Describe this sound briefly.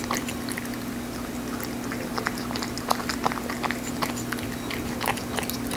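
A cat eating wet pâté cat food from a ceramic bowl, heard close up: soft, irregular wet smacks and clicks of chewing and licking, over a faint steady hum.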